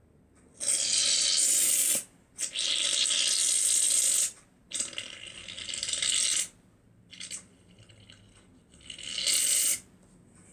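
Aerosol can of shaving cream hissing as foam is sprayed out, in four bursts of a second or two each.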